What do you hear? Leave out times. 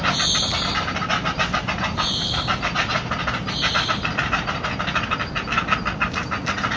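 Great blue heron chicks begging at the nest: a rapid, steady ticking chatter that runs on without a break, with a few brief louder, harsher calls breaking in.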